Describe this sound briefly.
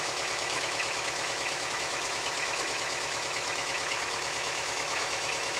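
Mini tractor's engine running steadily at low revs as the tractor creeps forward pulling a trailer loaded with bricks.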